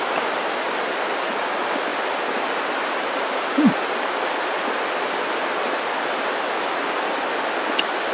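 Steady rushing of running water from a stream, with a short, falling 'mmm' hum from a person chewing about four seconds in.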